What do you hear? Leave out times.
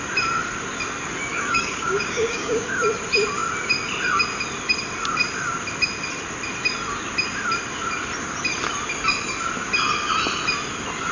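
Tropical rainforest ambience: many birds calling over one another, a rapid evenly repeated note and a steady high insect drone.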